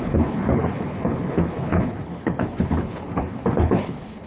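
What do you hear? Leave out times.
Distant fireworks bursting: a rumble of overlapping booms thins to scattered sharp bangs and fades as the display ends.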